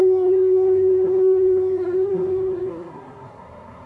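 Alto saxophone and piano holding a long final note that dies away: the upper notes drop out about two seconds in, and the main tone fades to room quiet about three seconds in.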